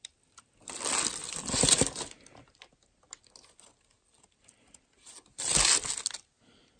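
Hands handling a cardboard box and its paper packaging, in three short bouts of noise: about half a second in, about five and a half seconds in, and near the end.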